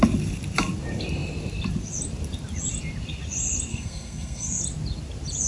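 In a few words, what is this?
animal call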